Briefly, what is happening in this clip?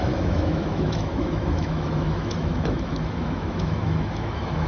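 City street traffic: a steady rumble of passing cars, with faint light clicks now and then.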